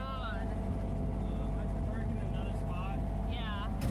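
Lifted VW Baja Bug driven off-road, heard from inside the cabin: its engine running steadily under load with road noise, and voices over it now and then.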